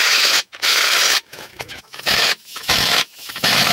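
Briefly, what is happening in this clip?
A socket tool tightening suspension bolts on a front axle's radius-arm brackets.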